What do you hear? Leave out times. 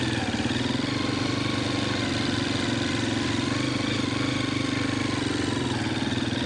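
Farm quad bike engine running steadily at low revs while being ridden slowly.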